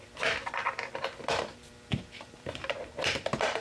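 Playmobil plastic toy wheels being pressed and snapped onto a plastic wall holder: a string of sharp plastic clicks and knocks, the loudest about half a second in, at about a second and a half, and two close together near the end.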